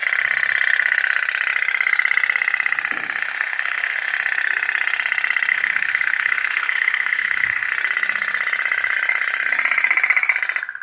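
Tin pop-pop toy steam boat running: its little boiler gives a fast, even putt-putt rattle that carries on steadily and then dies away near the end.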